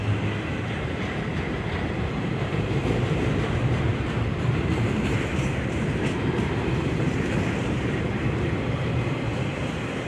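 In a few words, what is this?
freight train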